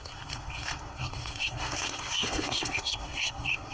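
Ducklings peeping: a quick string of short, high chirps, several a second.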